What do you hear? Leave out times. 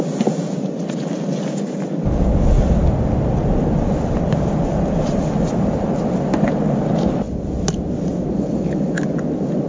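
Handling noise.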